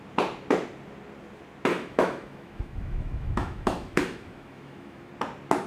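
Hand slaps of a tapping massage on a man's back and shoulders: sharp slaps in quick pairs and threes, about nine in all.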